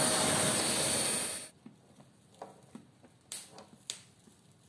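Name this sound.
vacuum cleaner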